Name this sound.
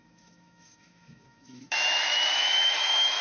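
jet engine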